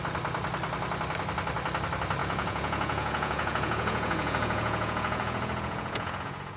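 Small engine of a motorised outrigger boat running steadily with a rapid, even beat, fading out near the end.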